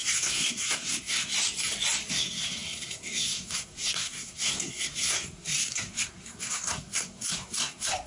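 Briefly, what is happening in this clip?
Plastic fine-tooth comb scratching across a short-haired scalp thick with dandruff, loosening the flakes.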